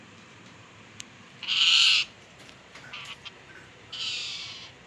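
A parrot screeching: three harsh, loud calls, one about two seconds in, a longer one past the four-second mark and a short one at the end.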